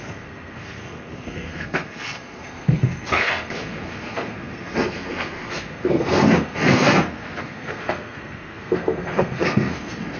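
Wooden drawer box being handled and shifted on a workbench: a series of irregular wooden knocks and scrapes, loudest about five and a half to six and a half seconds in.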